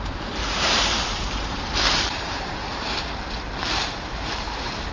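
Dry leaf thatch rustling and crackling in several short bursts as a thatch panel is handled and lifted.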